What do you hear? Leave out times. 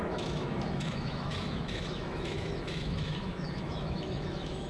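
A steady low rumble of outdoor background noise.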